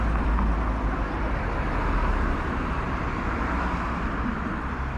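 Cars passing close by on a city street, a steady rush of tyre and engine noise that swells about two to four seconds in as a car goes by.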